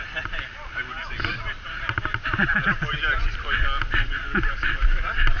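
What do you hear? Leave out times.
Scattered talk from a group of people nearby, over a steady low rumble and small knocks from a body-worn camera as the wearer moves.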